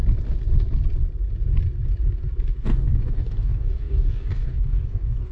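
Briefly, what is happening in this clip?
Mountain bike riding fast over a rough dirt track: heavy wind buffeting on the action camera's microphone mixed with tyre and frame rattle.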